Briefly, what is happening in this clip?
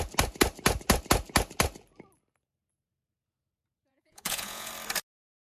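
AR-style rifle firing.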